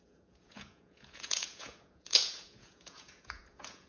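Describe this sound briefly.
Gray glitter slime pressed and kneaded by hand, giving irregular crackling pops.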